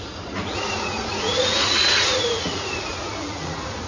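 Electric balloon pump running with a steady rush of air, its motor whine rising in pitch and then slowly falling away.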